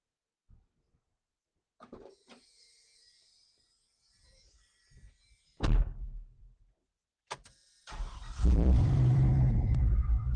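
A few clicks and a loud thump about six seconds in, then the LS-swapped 1991 Chevy pickup's V8 cranks briefly and starts about eight seconds in, settling into a steady, loud idle.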